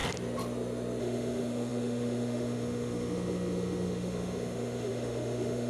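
Industrial overlock sewing machine: a burst of stitching cuts off right at the start. After that the machine's motor keeps running with a steady hum while no fabric is being fed.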